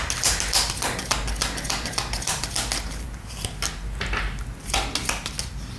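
Tarot deck being shuffled by hand: a run of crisp card flicks and slaps, quick and close together for the first three seconds, then a few more about five seconds in.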